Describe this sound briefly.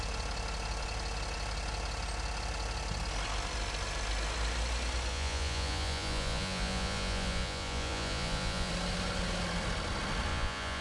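Driving noise picked up inside the wheel arch of a Mercedes-Benz ML W164 on Airmatic air suspension: a loud, steady low rumble of tyres, road and engine.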